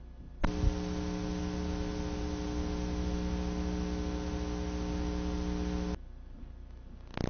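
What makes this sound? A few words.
tape hum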